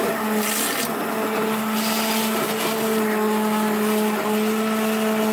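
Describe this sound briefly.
Handheld immersion blender running steadily with a motor hum, puréeing butternut squash chunks in a stainless steel pot.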